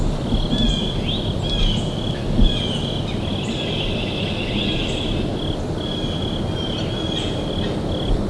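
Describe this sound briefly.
Outdoor ambience at a woodland field edge: a steady, high, pulsing chirping chorus with short high calls scattered through it. Low rumbling bumps on the microphone come and go, loudest at several moments in the first three quarters.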